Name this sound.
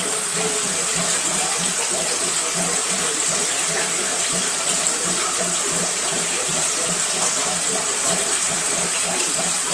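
aquarium water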